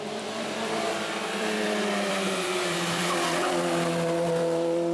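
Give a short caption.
Peugeot 106 Rally's four-cylinder engine driven hard up a hill-climb course, its pitch climbing under full throttle and dropping sharply at each gear change or lift for a corner.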